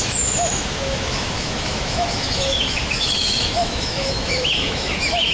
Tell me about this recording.
RSPB Fowlmere nature reserve. Cuckoo, wood pigeons and other birds join the evening chorus accompanied by the light rustling of the wind in the trees and distant cars in the distance. Zoom F1 and Zoom XYH-6 Stereo capsule to record.